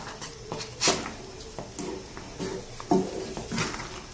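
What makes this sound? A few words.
spatula stirring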